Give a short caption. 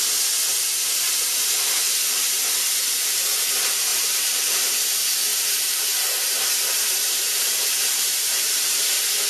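Plasma cutter at 40 amps slicing a long line through steel sheet: a steady, unbroken hiss of compressed air at 100 PSI rushing through the torch with the arc.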